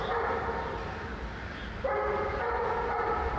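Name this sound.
dog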